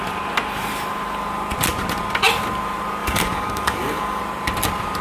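Squeegee pressed and drawn over wet window film on glass, pushing the water out from under it: scattered knocks and scrapes, with one short, sharp squeak about two seconds in, over a steady hum.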